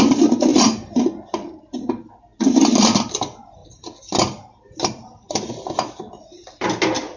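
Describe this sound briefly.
Stainless-steel pressure cooker and its inner vessel clanking and knocking as the cooker is loaded, its lid fitted and the cooker set on the stove.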